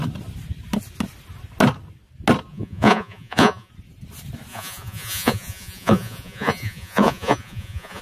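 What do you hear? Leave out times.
Machete blade hacking into a plastic jerrycan, about a dozen sharp, irregular chops as the can is cut open.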